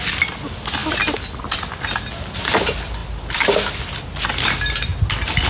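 A long-handled hoe scraping and raking dry leaves and dirt, in several uneven strokes about a second apart.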